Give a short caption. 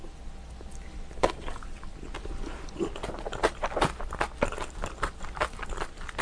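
Close-miked chewing and mouth sounds of a person eating rice and seafood stew: many short, irregular wet clicks and crunches.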